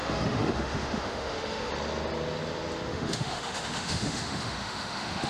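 A fire apparatus diesel engine starting and running with a low rumble for about three seconds, over steady street noise. A sharp click comes near the middle, followed by a faint steady high whine.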